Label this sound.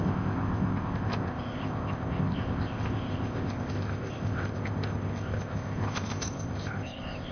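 outdoor ambience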